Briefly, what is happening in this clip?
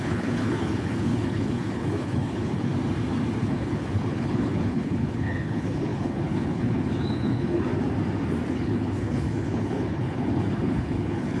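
Freight train of car-carrier wagons rolling past along the platform: a steady rumble of wheels on rail.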